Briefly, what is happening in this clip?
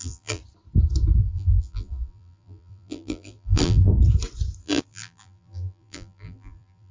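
Small plastic parts and connectors of an opened laptop being handled, with scattered clicks and a few louder knocks.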